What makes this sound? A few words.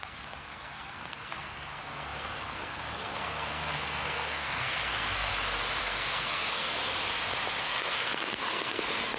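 rain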